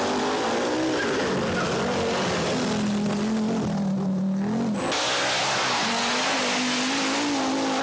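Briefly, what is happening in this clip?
Rally car engines run at high revs on a gravel stage as several cars pass one after another. The pitch rises and falls sharply through throttle lifts and gear changes over a hiss of tyres and gravel. The sound changes abruptly a few times, where one pass is cut to the next.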